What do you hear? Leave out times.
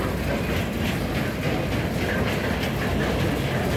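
A string of linked steel barrier sections carrying mesh security fence, towed over asphalt: a steady rumble with a continuous rattle and many small clanks from the sections and their joints, a train-like clickety-clack.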